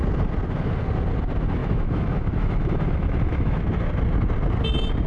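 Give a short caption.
Steady engine and road rumble of a motorcycle riding in city traffic.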